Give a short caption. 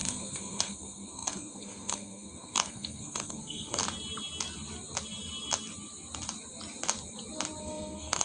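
Raw basmati rice grains crunching between the teeth.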